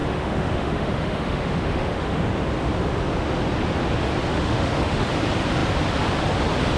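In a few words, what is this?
rushing water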